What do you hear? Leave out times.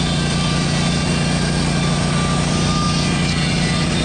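Wood-Mizer portable bandsaw mill running under load, its engine droning steadily while the band blade saws lengthwise through a pine cant. This is a shallow first cut off the top of the cant, made to save one board from the slab.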